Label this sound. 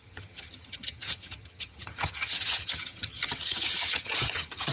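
match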